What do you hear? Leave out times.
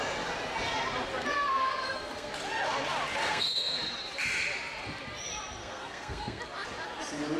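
Basketball bouncing on a hardwood gym floor, with spectators' voices throughout, echoing in a large hall.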